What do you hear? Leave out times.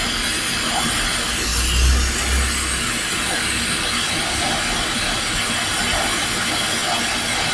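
Hot air rework station blowing a steady hiss through its nozzle, heating a small surface-mount chip on a motherboard until its leaded-mixed solder melts so it can be lifted off.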